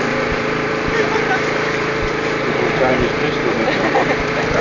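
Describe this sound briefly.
A steady mechanical drone with a constant hum runs underneath.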